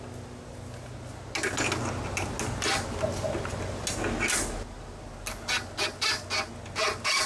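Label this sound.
cordless drill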